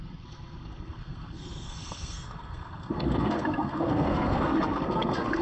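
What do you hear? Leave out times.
A scuba diver's regulator breathing underwater: about three slow breaths, each a hissing inhale and a gurgling rush of exhaled bubbles.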